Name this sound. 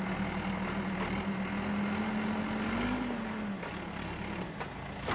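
backhoe loader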